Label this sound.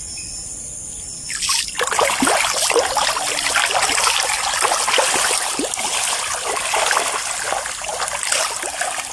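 river water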